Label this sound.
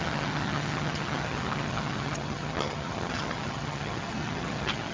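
car engine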